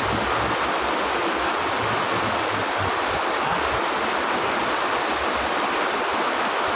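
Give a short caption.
Shallow river running over a rocky bed, a steady rushing of water.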